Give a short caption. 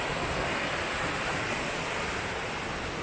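Steady rush of a waterfall's falling water, an even noise that holds without breaks.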